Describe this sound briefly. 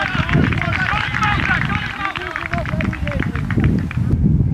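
Players and spectators shouting, many voices overlapping, over a low rumble of wind on the microphone.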